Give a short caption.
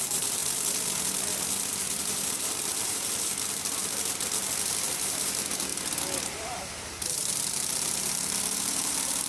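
Small hand-built model internal-combustion engine running steadily on methanol fuel.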